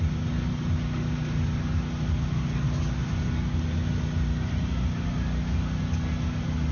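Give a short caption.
Steady low mechanical hum that does not change, with background chatter and occasional light clinks, as at a busy street-food barbecue stall.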